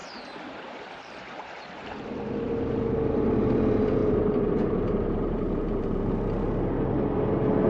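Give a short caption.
A quiet outdoor background with a few faint high chirps.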